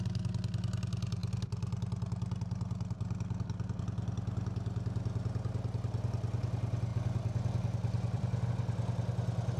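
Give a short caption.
Harley-Davidson 103-cubic-inch fuel-injected V-twin idling steadily just after being started, with an even low throb. It is a good healthy sound.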